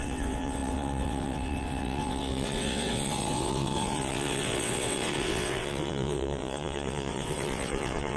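Helicopter engine and rotor running steadily, a dense continuous noise that begins to pulse rhythmically near the end.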